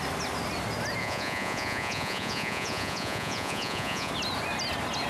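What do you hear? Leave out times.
Songbirds singing outdoors.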